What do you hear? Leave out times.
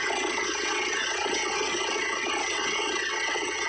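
Borewell drilling rig running steadily, a continuous dense mechanical noise with no pauses.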